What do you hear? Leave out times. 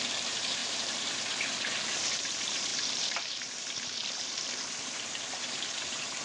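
Hamour fish pieces frying in hot ghee.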